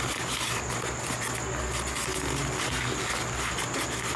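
Rustling and soft scuffing of a fabric laptop backpack being handled and opened, in short irregular crackles, over a low steady hum.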